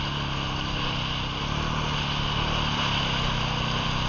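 Polaris ATV engine running steadily at low revs while the quad sits stuck in deep mud, swelling slightly a couple of times without revving hard.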